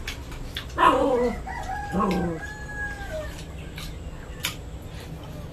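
A rooster crowing once, starting about half a second in: two short syllables, then a long held final note.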